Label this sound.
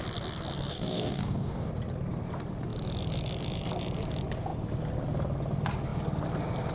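fishing reel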